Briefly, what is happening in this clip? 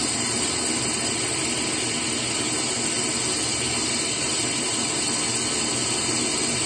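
Metal lathe running while a boring bar cuts the bore of a spinning hub: a steady machining hiss.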